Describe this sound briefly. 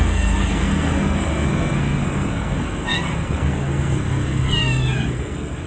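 Kittens mewing.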